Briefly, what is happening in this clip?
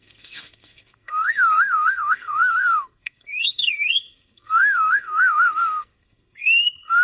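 Whistling going back and forth: a string of warbling whistled phrases, each wavering quickly up and down in pitch, with short, sharper rising whistles between them.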